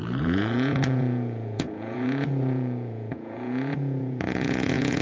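Hyundai Genesis coupe's loud exhaust being revved hard in quick blips, with a sharp crack as the revs fall after each one. Near the end the engine is held at high revs for about two seconds.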